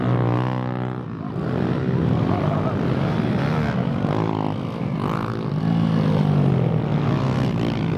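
Several pit bikes racing past on a dirt track, their small single-cylinder engines revving hard. Engine notes rise and fall again and again as the bikes accelerate, shift and go by.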